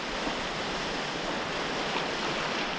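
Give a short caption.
Small waves washing over a shallow reef and breaking on the rocks along the shore, a steady rushing noise of surf.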